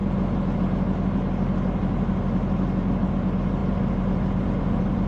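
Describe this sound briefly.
Tractor engine running steadily with an unchanging drone while pulling a small square hay baler.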